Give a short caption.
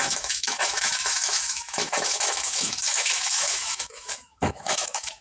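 A cardboard box being torn and opened by hand: continuous crackling and rustling of cardboard and packing.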